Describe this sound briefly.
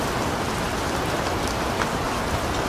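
Steady rain: an even hiss sprinkled with many small ticks of single drops landing close by.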